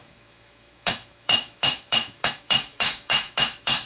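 Light, rapid hammer taps on the steel hammer pin of an AR-15 lower receiver, about three a second and ringing, as the pin is driven toward the trigger hammer. The fire-control hammer is not quite lined up, so the pin is being worked in with repeated light taps.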